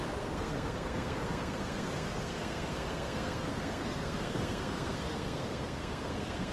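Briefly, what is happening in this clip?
Ocean surf.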